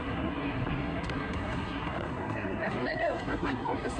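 Steady outdoor urban background noise with faint, distant voices in the second half and a single sharp click about two seconds in.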